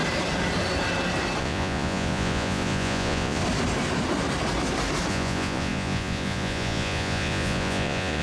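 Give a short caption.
Freight train of autorack cars rolling past steadily, wheels clacking over the rails and crossover switch.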